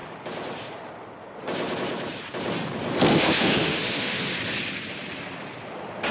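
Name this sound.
machine gun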